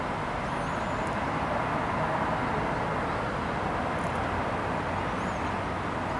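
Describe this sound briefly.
Steady urban traffic hum.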